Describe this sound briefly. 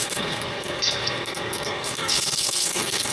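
Crinkling and crackling of a chocolate bar's wrapper being handled.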